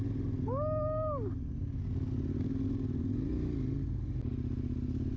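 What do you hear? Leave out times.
KTM 1090 Adventure R's V-twin engine running under load on a loose, rocky dirt track, revs rising and falling, with rocks clattering.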